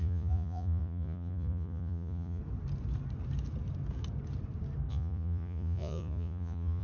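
A large wooden structure burning, heard as a low, uneven rumble with a few scattered sharp crackles.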